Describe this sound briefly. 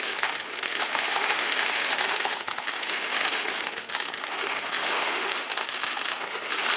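Airsoft BBs pouring from a plastic zip-lock bag into an A&K M249 box magazine.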